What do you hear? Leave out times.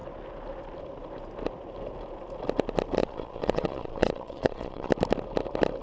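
Something loose rattling inside a bike-mounted GoPro Hero3 housing while riding a dirt trail.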